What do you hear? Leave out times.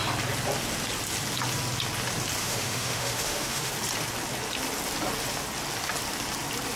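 Chopsticks tossing dressed braised pig's head meat and chopped greens in a stainless steel bowl, with scattered clicks of the chopsticks against the metal, over a steady hiss.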